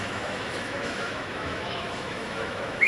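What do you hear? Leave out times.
An ice hockey referee's whistle.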